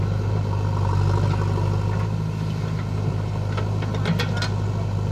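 JCB backhoe loader's diesel engine running steadily as it works, with a clatter right at the start as the bucket of soil is dumped into the trolley and two sharp knocks about four and a half seconds in as the arm swings back to dig.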